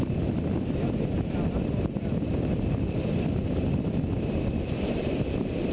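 A gyroplane in flight, heard through a helmet-mounted camera: a steady, loud, low rush of airflow and machine noise.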